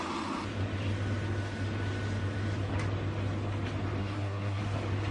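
An electric household appliance running with a steady low hum, setting in under half a second in.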